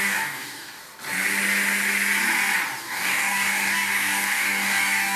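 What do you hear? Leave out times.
Electric stick blender running in a large stainless pot of white sauce, switched on in three runs: a short one, a slightly longer one.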